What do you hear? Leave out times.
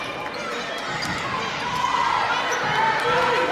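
Basketball game sounds on a hardwood gym floor: sneakers squeaking in short chirps again and again and a basketball bouncing, over indistinct voices of players and crowd.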